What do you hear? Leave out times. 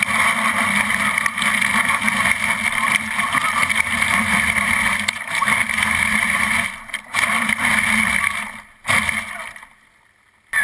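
Traxxas Summit RC truck's stock Titan 775 brushed electric motor and drivetrain whining steadily as the truck drives through muddy water, with water splashing off the tyres, heard from a camera mounted on the truck.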